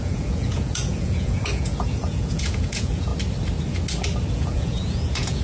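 Scattered light metallic clicks, about eight of them at uneven spacing, from a hex key working the clamp bolts of a bicycle handlebar stem riser as they are slowly tightened, over a steady low background rumble.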